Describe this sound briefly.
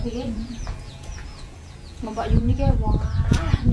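Chickens clucking in short repeated calls, with many short high chirps running through.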